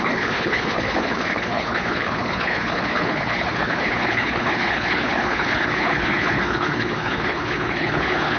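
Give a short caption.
VST Shakti MT 270 27 hp tractor engine running steadily at working speed, with the continuous loud mechanical noise of the attached implement it is driving.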